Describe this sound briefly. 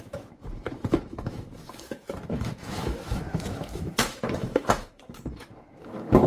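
Unboxing handling noise: a cardboard box being opened and a plastic air hose reel with its coiled rubber hose lifted out.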